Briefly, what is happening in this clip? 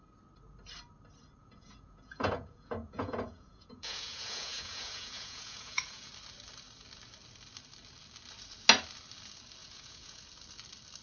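A metal spoon stirring beetroot rava dosa batter in a glass bowl, clinking against the glass now and then.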